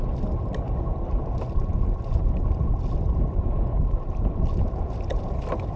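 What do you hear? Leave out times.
Wind on the microphone and water washing along the hull of a sailboat under sail: a steady low rushing, with a few light clicks.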